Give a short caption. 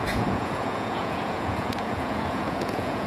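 Two coupled Siemens SD660 (Type 2) light rail cars rolling past on street-running track: a steady wheel-on-rail and running noise with a few faint clicks.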